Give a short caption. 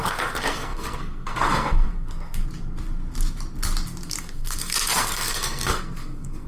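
Hockey card packs torn open by hand, the wrappers tearing and crinkling in irregular bursts, with the rustle of cards being handled.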